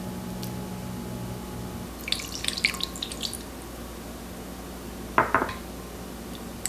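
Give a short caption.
Light kitchenware handling: a wooden spoon knocking and scraping against a glass bowl and a glass jar.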